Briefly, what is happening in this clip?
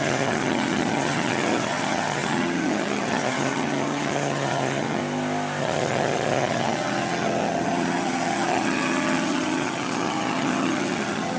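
Engine of a lifted mud truck on tractor tires revving hard while churning through deep mud.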